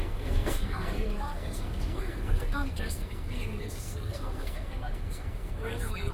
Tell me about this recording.
in tram at tallinn main station balti jaam